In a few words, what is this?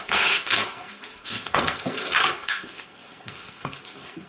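balloon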